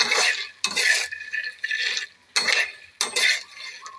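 Metal spatula scraping across a metal pan and turning kabok (wild almond) seeds as they dry-roast, the hard seeds rattling against the pan. There are about five separate strokes.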